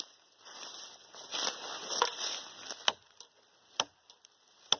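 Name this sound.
hatchet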